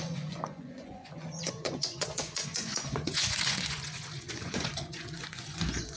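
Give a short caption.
Gray langurs and puppies scuffling on brick paving.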